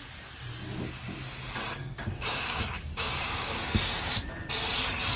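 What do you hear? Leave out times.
Compressed air and condensate hissing out of a dental air compressor's tank drain as the tank is purged, a steady loud spray.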